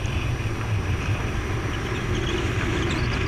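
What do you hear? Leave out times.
Wind rushing over a camera microphone on a paraglider in flight: a steady low rumble with a hiss on top.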